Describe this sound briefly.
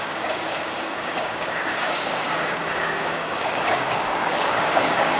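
Sri Lankan diesel multiple unit (power set) running past close by. Its wheels clatter over rail joints and points, and brief high squeals come from the wheels.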